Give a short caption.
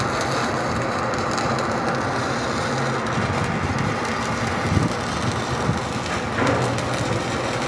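Electric arc burning against a steel shaft, a steady crackling hiss, cutting away a seized ball bearing.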